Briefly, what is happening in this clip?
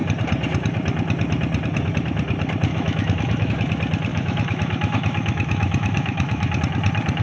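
Single-cylinder diesel engine of a Kubota two-wheel walking tractor running steadily with an even, rapid firing beat while plowing a flooded rice paddy.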